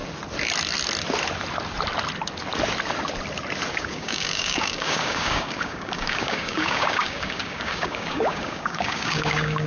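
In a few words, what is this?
fly reel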